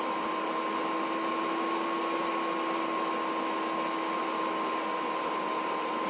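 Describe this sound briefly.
Steady hum and hiss holding a few constant tones, even in level.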